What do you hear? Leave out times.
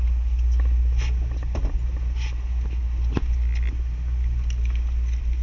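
Boat engine running with a steady low drone, with scattered light clicks and knocks from fishing gear being handled close by.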